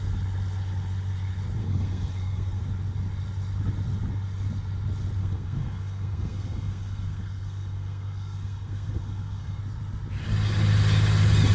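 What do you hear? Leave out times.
John Deere 8100 tractor's six-cylinder diesel engine running steadily under load while pulling a disc harrow, heard muffled inside the cab.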